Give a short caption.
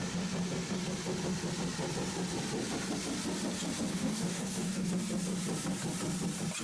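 Steam tank locomotive hauling coaches through the station.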